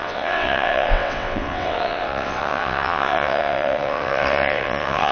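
Gym ambience during a dodgeball game: indistinct players' and spectators' voices echoing in the hall, with dodgeballs bouncing and hitting the hardwood court, including a dull thump about half a second in.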